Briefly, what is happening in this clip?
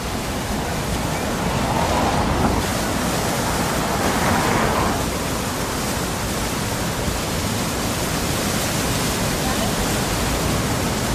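Steady rushing noise of a busy city street, with faint voices now and then.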